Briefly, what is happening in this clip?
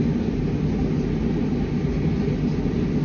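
Steady low mechanical rumble with no distinct strokes or clicks.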